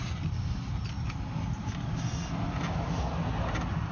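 A cloth rag rubbing and wiping against the underside of a car near the oil pan, with light rustles and scattered clicks, over a steady low rumble.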